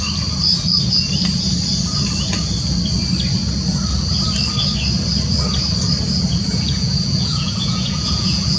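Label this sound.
insects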